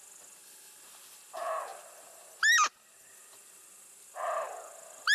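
A roe deer call (Butov call) blown twice, each time a short, loud squeak that rises and falls in pitch. About a second before each squeak comes a fainter, harsh call from further off.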